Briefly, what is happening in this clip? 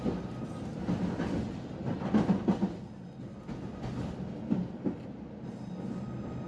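Tatra-Yug K1M8 tram under way, heard from inside the passenger saloon: a continuous rumble of the running gear and wheels on the rails, with several sharp knocks and clatter.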